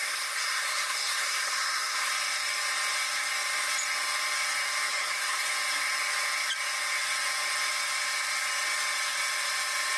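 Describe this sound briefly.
Sieg SX2P mini mill's spindle motor starting up after a few clicks.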